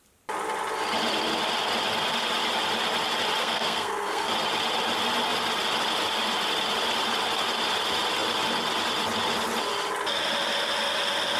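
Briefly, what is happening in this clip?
Sieg benchtop milling machine running with a boring head cutting a counterbore in a metal block.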